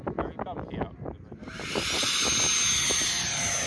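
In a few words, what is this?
model glider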